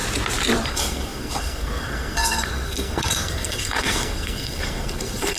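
Scattered light clicks and knocks of PVC pipes and fittings being handled and set down on a concrete floor, the sharpest right at the start.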